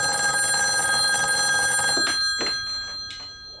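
Corded desk telephone ringing: one ring of about two seconds, made of many steady high tones, that dies away over the next second. A few short clicks follow.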